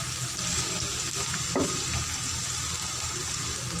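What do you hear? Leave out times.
Chopped onions and green chillies sizzling in hot oil in a pan, being stirred with a wooden spatula.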